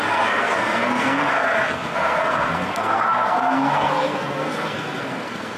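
BMW roadster engine revving up and falling back again and again as the car is flung through a tight cone slalom, with the tyres squealing and scrubbing through the turns.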